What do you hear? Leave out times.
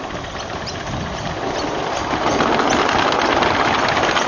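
Ridable miniature live-steam train running past close by.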